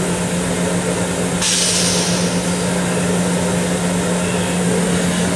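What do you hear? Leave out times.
Steady hum and hiss of an LIRR M7 electric railcar heard from inside its small restroom, with a constant low tone.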